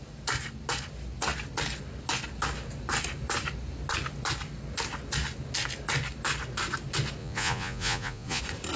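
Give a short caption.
Hands pressing and kneading a crunchy iceberg slime.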